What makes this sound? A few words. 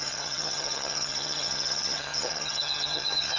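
insects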